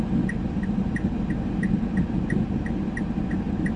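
A car's indicator flasher ticking steadily, about three clicks a second, over a low steady hum inside the car's cabin.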